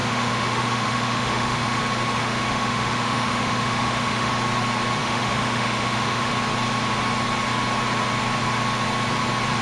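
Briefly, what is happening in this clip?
Oxygen-fuel lampworking torch burning steadily: an even hiss with a constant low hum and a thin steady tone underneath.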